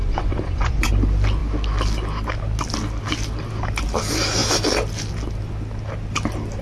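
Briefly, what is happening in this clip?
A man chewing a mouthful of mithun skin curry and rice, with wet, sticky mouth sounds.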